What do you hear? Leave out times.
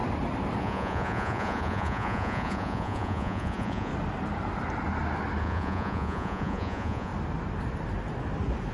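Street traffic: cars driving past on a busy city road, with tyre and engine noise swelling as each vehicle goes by over a steady low rumble.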